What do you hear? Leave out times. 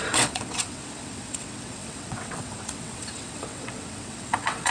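Light clicks and taps of a small screwdriver and its screws on a laptop's bottom case.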